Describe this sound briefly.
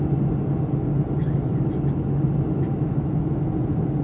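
Steady cabin drone of a commercial passenger airliner in flight: constant engine and air-rush noise with a low hum. A few faint clicks stand out briefly.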